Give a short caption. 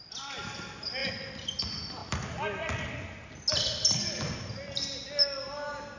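Basketball dribbled on a hardwood gym floor, with short high sneaker squeaks and players' voices calling out.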